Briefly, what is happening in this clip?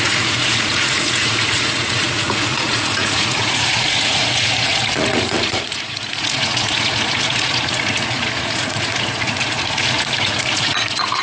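Spaghetti with chicken and bell peppers sizzling in a nonstick wok as it is stirred, a steady frying hiss.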